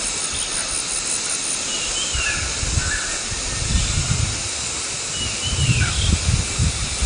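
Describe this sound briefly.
Outdoor ambience of scattered short bird chirps over a steady high-pitched insect drone, with low rumbles coming and going.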